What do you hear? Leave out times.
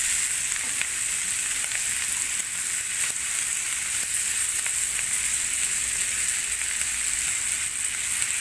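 Noodles and shredded vegetables sizzling in hot oil in a frying pan, stir-fried with a wooden spatula in a steady hiss.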